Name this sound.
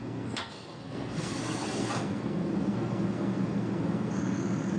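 CNC mill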